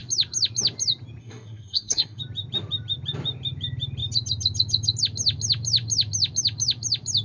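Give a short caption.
White-headed munia singing.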